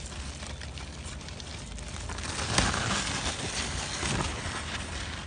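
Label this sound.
foliage rustling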